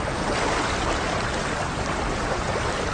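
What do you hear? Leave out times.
Water running and trickling steadily.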